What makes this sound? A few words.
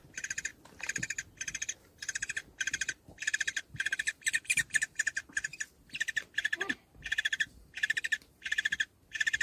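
animal call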